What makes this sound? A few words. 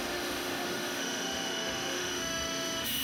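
pressure washer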